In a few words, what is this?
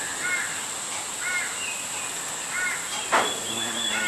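snips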